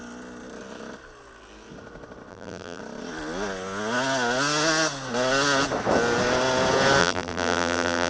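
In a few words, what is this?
dirt bike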